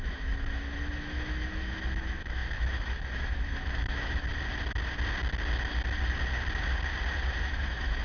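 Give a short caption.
Heavy wind rushing over the microphone of a motorcycle at road speed, with the KTM 950's LC8 V-twin engine running underneath.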